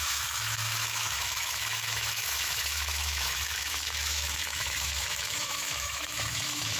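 Seasoned fish frying in hot oil, a steady loud sizzle that set in as the fish went into the oil, with a low rumble underneath.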